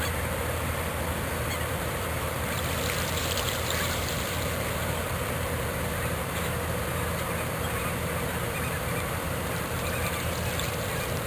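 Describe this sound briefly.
Waterfowl calling with short honking calls, again and again, mostly in the first two-thirds, over a steady low drone.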